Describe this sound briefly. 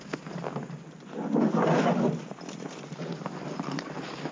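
Footsteps crunching on packed snow beside a pickup truck.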